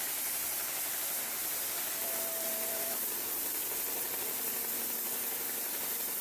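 Steady hiss of steam from a standing LNER K4 2-6-0 steam locomotive, growing a little louder about two seconds in. A short steady tone sounds for about a second at that moment.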